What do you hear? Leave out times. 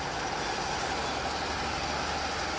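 Mercedes-Benz G 350 d's inline-six diesel engine running at low, steady revs while the SUV climbs a steep ramp under load.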